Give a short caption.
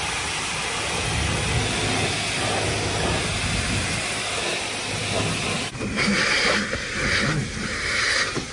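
High-pressure spray wand at a self-serve car wash blasting water against a cargo van: a steady, loud hiss.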